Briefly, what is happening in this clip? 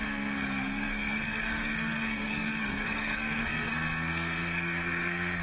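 1988 Honda CBR400RR's inline-four engine at high revs with steady wind noise.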